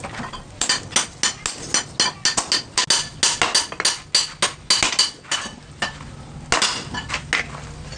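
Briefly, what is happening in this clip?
A hand hammer strikes red-hot leaf-spring steel on a small anvil, each blow ringing metallically.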